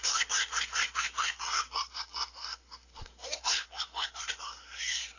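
High-pitched laughter in a rapid run of short ha-ha bursts, with a brief lull a little past the middle.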